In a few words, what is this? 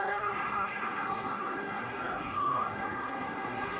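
ambulance siren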